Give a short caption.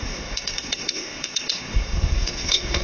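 Metal clinking and rattling as a large open-end wrench works a loosened blade-retaining nut on a Bush Hog rotary cutter's blade carrier.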